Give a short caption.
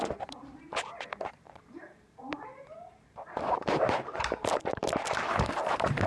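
Hands handling a computer mouse and its plastic packaging: irregular clicks, crackles and rustling.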